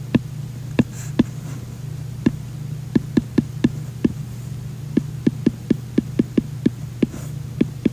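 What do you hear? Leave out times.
Stylus tip clicking and tapping against a tablet's glass screen while handwriting, in quick irregular clusters of sharp ticks, over a steady low hum.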